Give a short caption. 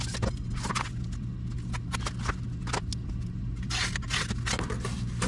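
Pencil marking and cardboard being handled and slid on a workbench, heard as scattered short scratches and scrapes.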